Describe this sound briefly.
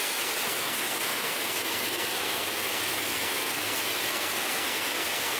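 Heavy rain falling steadily, an even rushing hiss.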